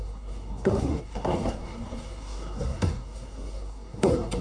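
Sharp knocks and clicks of a small metal clip and hands working at a combi boiler's hydraulic housing, prising out the old lip seals from the plate heat exchanger ports: one knock about a second in, then two close together near the end.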